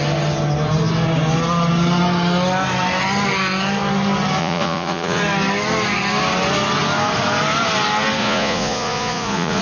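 Several stock car engines running hard on a dirt track. Their pitch wavers quickly up and down, louder and more unsteady near the end.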